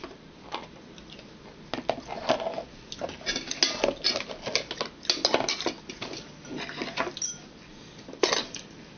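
Cutlery clinking and scraping on a plate and dishes being handled on a table. It is an irregular run of sharp clicks and clatters, busiest about halfway through.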